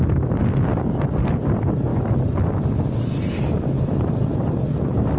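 Wind buffeting the microphone and road noise from riding along a street on an open vehicle, loud and steady. A brief hiss rises over it about three seconds in.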